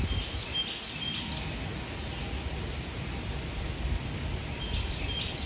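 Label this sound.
bird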